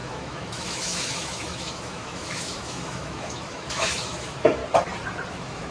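Water splashing and sloshing in an outdoor hot-spring bath over a steady hiss, with two sharp splashes about four and a half seconds in.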